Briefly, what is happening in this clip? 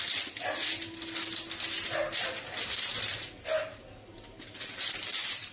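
Wax paper crinkling and rustling as a sheet is pulled from its box and torn off.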